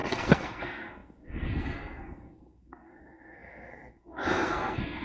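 A man breathing audibly close to the microphone: four noisy breaths, about a second and a half apart, with one sharp click about half a second in.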